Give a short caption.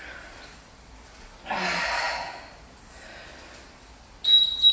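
A woman breathing hard through repeated dumbbell deadlifts.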